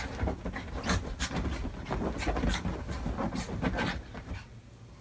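Small dog scrambling and rubbing itself against fabric couch cushions: a run of scratchy rustles and scuffs that dies down about four and a half seconds in.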